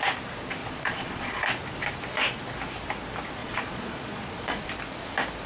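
Light clicks and taps, about ten at uneven spacing, as a Scotty 1132 emergency crank handle is worked back onto the nut at the top of a Scotty electric downrigger.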